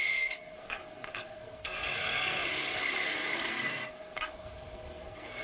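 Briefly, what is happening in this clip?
Wood lathe running with a steady motor tone while a hand-held turning tool cuts the spinning wood, a continuous scraping cutting noise.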